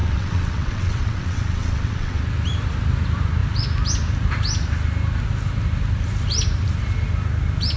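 Small birds chirping: short, high notes that each slide downward, heard about eight times at irregular intervals over a steady low background rumble.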